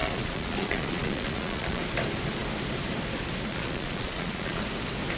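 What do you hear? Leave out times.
Steady rain falling, an even hiss with scattered individual drops ticking through it.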